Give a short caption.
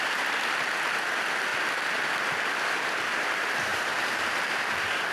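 Audience applauding steadily.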